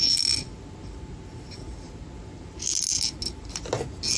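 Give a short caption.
Small hard-plastic toy doctor-set pieces handled and set down on a table: light clicks, taps and scrapes in irregular clusters with short pauses.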